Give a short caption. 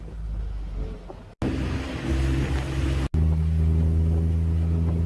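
Tuk-tuk engine running steadily as it drives along, heard from the open passenger cab. The engine note shifts between short clips.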